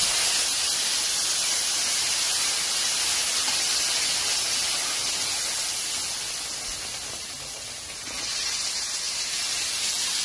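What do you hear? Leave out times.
Milk poured into a hot pan of ghee-roasted semolina, hissing and sizzling as it hits the pan.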